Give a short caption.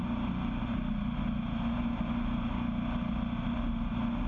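Sandrail engine running steadily at a constant cruising speed, with steady noise of tyres on a dirt track.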